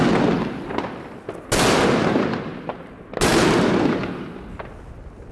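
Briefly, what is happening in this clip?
Evolution Fireworks 'The Golden Age' 160-shot fireworks cake firing.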